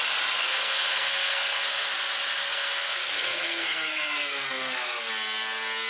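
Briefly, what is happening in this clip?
A power tool running continuously with a loud, rough cutting noise.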